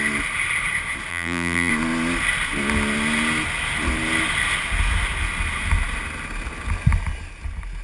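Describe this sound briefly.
125cc two-stroke enduro motorcycle engine under way, its pitch climbing again and again as it revs through each gear and dropping at every shift or throttle lift. A low wind rumble on the helmet-mounted microphone runs beneath it.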